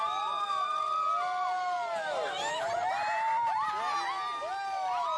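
Riders on a swinging boat fairground ride, children and adults together, screaming and whooping in many overlapping long cries that rise and fall in pitch.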